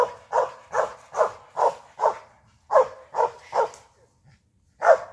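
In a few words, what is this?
dog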